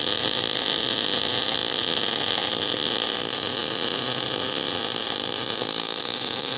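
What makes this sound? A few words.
welding arc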